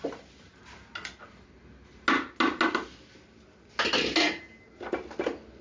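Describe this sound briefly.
Metal rod knocking against an automatic transmission's aluminium case: irregular sharp metallic knocks and clanks, some in quick clusters, to drive out a tight part that is usually hard to knock loose.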